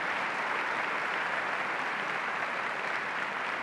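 A large theatre audience applauding steadily, the even clatter of many hands clapping together.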